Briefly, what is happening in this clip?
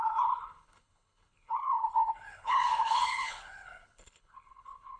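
Caged zebra dove (perkutut) cooing.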